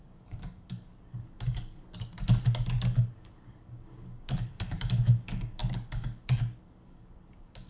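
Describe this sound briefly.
Typing.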